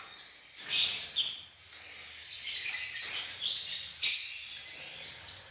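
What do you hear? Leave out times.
Caged lovebirds and other small parrots chattering, a dense run of short, high-pitched chirping calls with no pause.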